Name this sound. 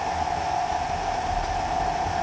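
ratchet wrench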